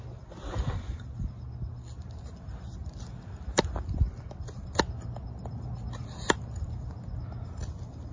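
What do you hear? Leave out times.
Schrade Old Timer 169OT fixed-blade knife carving a wooden stick.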